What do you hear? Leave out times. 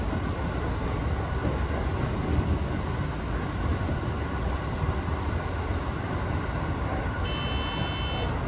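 Inside the leading car of a JR 205 series electric train running along the line: a steady low rumble of wheels on the rails.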